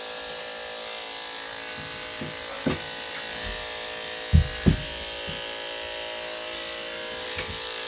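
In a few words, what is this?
hair clippers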